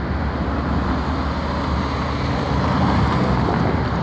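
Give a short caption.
An Otokar Kent city bus and several cars drive past.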